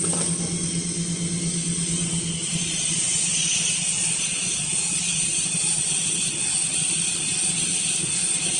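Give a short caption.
Tissue-paper converting machinery running. First a toilet paper rewinder with a steady hum and a high hiss.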